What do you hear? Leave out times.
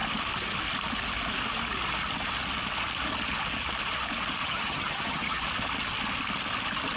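Water of a small rocky ditch stream trickling and splashing down over mossy stones into a shallow pool, a steady rush.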